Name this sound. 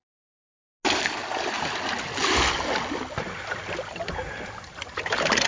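water splashing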